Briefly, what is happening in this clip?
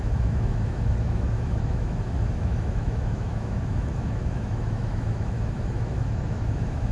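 Steady running noise heard inside a moving car's cabin: engine and tyres on a snow-covered road, with a low rumble.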